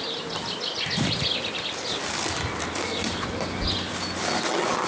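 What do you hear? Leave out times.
Green fabric sheeting rustling and flapping as it is dragged and pulled up from the ground by hand, with weeds tearing and small scattered clicks. Small birds chirp in the background.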